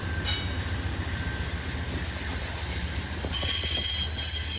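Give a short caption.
CSX freight train passing close by: the diesel locomotive's low engine rumble as it goes past.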